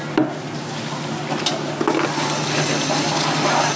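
Heavy knife blade knocking against a wooden cutting board while chopping through a fish head: two sharp knocks close together at the start and one more about two seconds in, over a steady hum.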